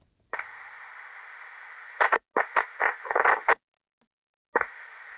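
Thin, radio-like static hiss that switches on about half a second in, with a run of sharp crackles in the middle. It cuts off just before four seconds and comes back near the end.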